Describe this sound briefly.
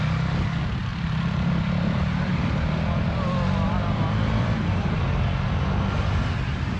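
Motorcycle running steadily through city traffic, heard from the rider's seat with a constant low rumble of engine and wind on the microphone. Other vehicles pass close by.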